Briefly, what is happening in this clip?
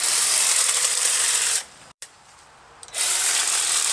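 Electric hedge trimmer running in bursts, its blades buzzing as they cut through a leafy shrub.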